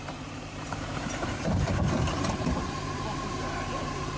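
Jeep Wrangler's 3.6-litre V6 running steadily as the Jeep crawls over loose rock. About one and a half seconds in comes a loud, rough scraping crunch lasting about a second, the underside grinding on rock, which the spotter puts down to the muffler.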